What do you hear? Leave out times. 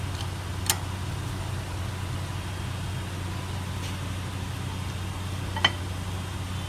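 Steady low hum.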